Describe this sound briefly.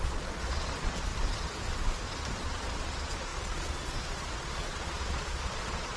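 Light rain falling steadily on grass and trees, an even hiss, with a fluctuating low rumble underneath.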